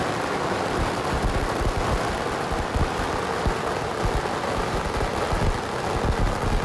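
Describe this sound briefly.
A long string of firecrackers going off in rapid, unbroken crackling, set off to drive away misfortune.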